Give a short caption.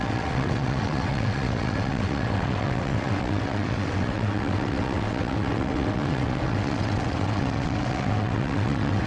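Diesel engine of a crawler-mounted hydraulic clamshell grab rig running steadily: an even, low drone.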